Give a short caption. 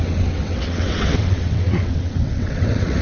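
Steady wash of sea water along the shore, with wind buffeting the microphone.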